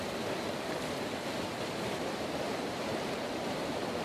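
Mountain-river rapids rushing over rocks: a steady, even roar of whitewater.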